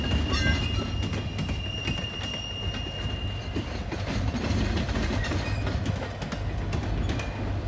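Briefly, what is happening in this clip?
Canadian Pacific double-stack container well cars rolling past, with a steady rumble of wheels on rail and irregular clicks and clatter at the rail joints.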